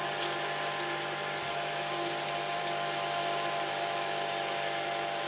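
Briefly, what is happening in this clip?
A 12-volt, 700 mA square axial cooling fan running at full speed with a steady whirring hum.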